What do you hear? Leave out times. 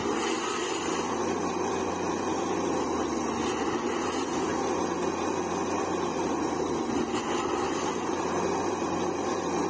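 Truck-mounted borewell drilling rig running steadily, its engine driving the drill rod as it turns down into the ground.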